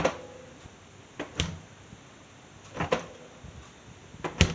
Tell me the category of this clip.
Sound effects > Objects / House appliances